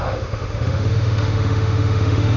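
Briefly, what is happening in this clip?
Motorcycle engine pulling away from a standstill.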